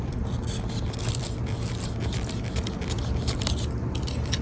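Small knife blade scraping and sawing through the fleshy stem of an Echeveria cupido, a run of fine scratchy clicks.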